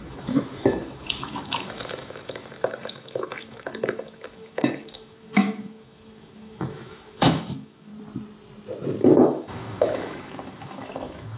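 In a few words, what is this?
pouring tea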